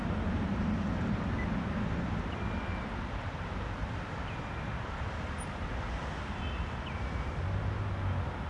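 Airbus A319's jet engines rumbling low and steady as the airliner climbs away after takeoff, slowly fading with distance.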